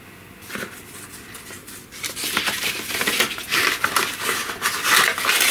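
A paper envelope being opened by hand and a greeting card drawn out, with crisp paper rustling and crinkling. The first two seconds are quiet apart from a single click, then the rustling starts and comes in louder bursts.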